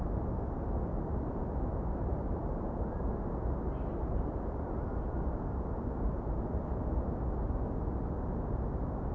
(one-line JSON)
{"title": "Umeå. Gammlia, Sirens test - Sirens test", "date": "2011-12-05 14:59:00", "description": "Sirens test. Emergency horns testing takes place every three months in the city on the first Monday of the month at 3pm. Stereo recording with Rode NT4.", "latitude": "63.83", "longitude": "20.29", "altitude": "64", "timezone": "Europe/Stockholm"}